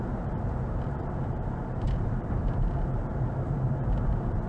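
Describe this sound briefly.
Car driving along a city road, heard from inside the cabin: a steady low rumble of engine and tyre noise.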